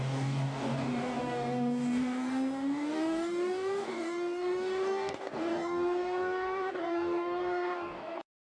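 Silver Car sports-prototype race car engine at full throttle on a hillclimb. Its pitch falls as it passes, then rises as it pulls away uphill, with quick dips as it shifts up and a sharp crack at one shift. The sound cuts off abruptly about a second before the end.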